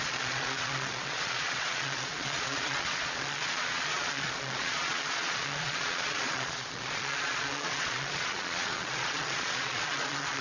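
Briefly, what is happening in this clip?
Pressure washer running steadily, its engine humming under the hiss of the high-pressure water jet spraying the pens.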